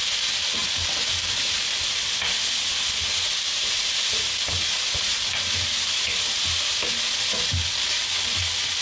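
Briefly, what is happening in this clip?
Cooked rice sizzling steadily in a hot wok while a wooden spoon stirs and scrapes through it, with irregular soft knocks of the spoon against the pan.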